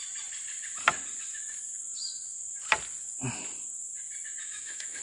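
Insects droning steadily in a high, unbroken buzz, with two sharp clicks, one about a second in and one about three seconds in, and a short rustle just after the second.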